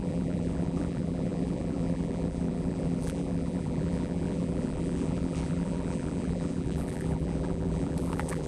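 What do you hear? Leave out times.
Steady, loud low rumbling noise with no clear pitch.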